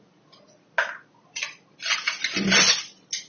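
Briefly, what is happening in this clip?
Handling noises: paper cups rustling and knocking against a ceramic plate and the counter as frozen kulfi is pulled out of its paper cup by the stick.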